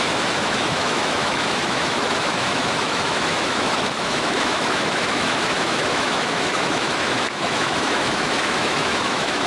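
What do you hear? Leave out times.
Waterfall rushing steadily: a dense, even noise of falling water.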